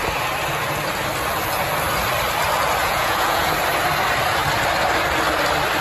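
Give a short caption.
Model train running on its layout track: a steady whirring, rolling noise from the locomotive's motor and the cars' wheels on the rails.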